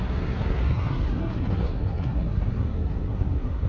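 Steady wind noise from the airflow over the microphone of a paraglider pilot in flight, an even rush heaviest in the low end.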